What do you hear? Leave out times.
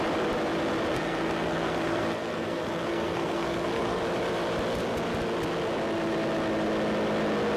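Triumph Tiger 1200's three-cylinder engine pulling hard at track speed, its pitch rising and falling through the bends with a few sudden brief dips, over loud wind rush on the bike-mounted microphone.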